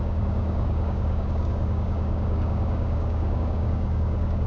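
Robin DR400's four-cylinder piston engine and propeller running steadily while the aircraft taxis, heard from inside the cockpit.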